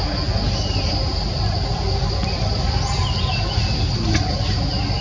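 Steady high-pitched insect drone over low background noise, with a few faint short chirps over it.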